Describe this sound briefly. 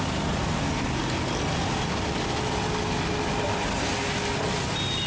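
Road traffic on a wet road: motorcycles, scooters and cars passing in a steady wash of engine and tyre noise.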